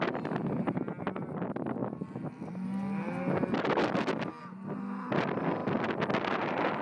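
Cattle mooing, two held calls about two and a half and four and a half seconds in, over wind buffeting the microphone.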